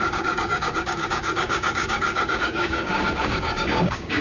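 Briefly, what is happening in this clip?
Sandpaper wrapped around a file rubbing back and forth on a wooden rifle stock in quick, even strokes, sanding out file marks.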